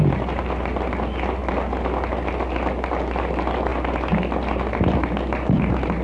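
The band's final chord cuts off, followed by scattered applause and clapping from a small studio audience. A steady low hum from the broadcast recording runs underneath, and a few soft thumps come near the end.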